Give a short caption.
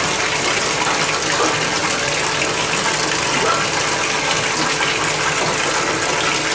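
Water running steadily into a bathtub.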